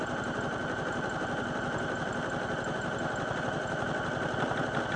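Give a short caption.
Home embroidery machine stitching at speed.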